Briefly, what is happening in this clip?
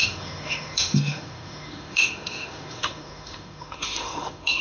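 Metal spoon clinking now and then against a ceramic soup bowl while someone eats instant noodle soup, with sipping, slurping and chewing between the clinks.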